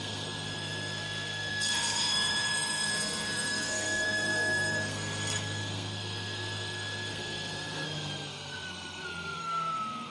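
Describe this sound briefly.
Table saw switched on.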